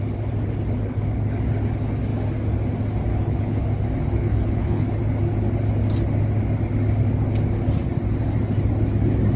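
Low, steady drone of the passing cruise ship Balmoral's engines, with a few faint clicks in the second half.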